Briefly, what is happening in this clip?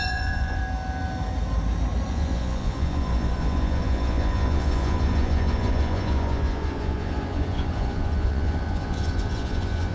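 Wheeling & Lake Erie diesel locomotives running, with a deep, steady engine rumble.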